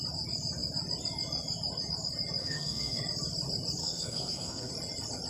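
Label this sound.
insects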